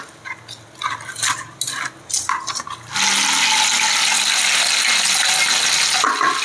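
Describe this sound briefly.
Metal tongs clicking and squelching through marinated egret pieces in a plastic bowl.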